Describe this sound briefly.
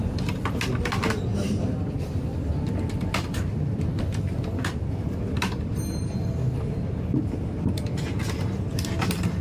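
A plastic pry pick is worked along the seam of an Asus Vivobook X1404V laptop's bottom cover, giving irregular sharp plastic clicks as the cover's snap clips come loose while the case is opened.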